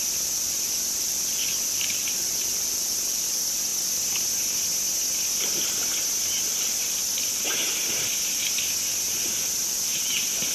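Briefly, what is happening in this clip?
A steady chorus of insects, a continuous high shrill that never lets up.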